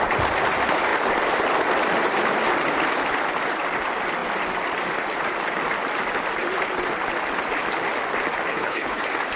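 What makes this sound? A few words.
applause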